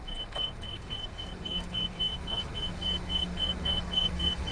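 Laser level receiver on a grade rod beeping rapidly, a high single-pitched beep about four times a second, as the rod is set on the top of the insulated concrete form walls to check that they are level.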